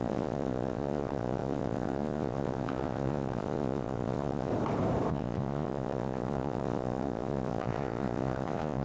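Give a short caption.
Badminton rackets striking a shuttlecock during a rally.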